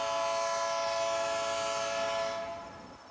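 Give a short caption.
Air horn of an approaching pair of G22U diesel locomotives, sounding a steady multi-note chord in three blasts.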